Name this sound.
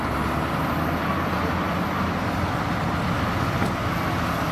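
bulldozer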